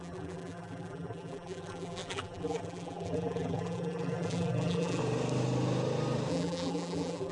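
A motor vehicle's engine passing by, a steady low hum that grows louder to a peak about halfway through and then fades.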